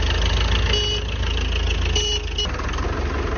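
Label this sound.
tractor engine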